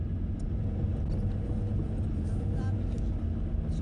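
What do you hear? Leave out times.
Car engine running while driving, heard from inside the cabin, its low note rising and falling with the throttle over a steady hum.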